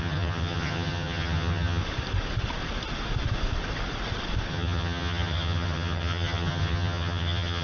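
Shallow rocky creek running, a faint steady rush of water, with scattered low thumps and rumbles of the body-worn action camera being knocked about.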